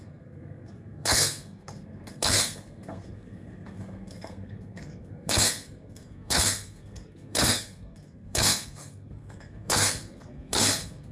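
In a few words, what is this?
nail gun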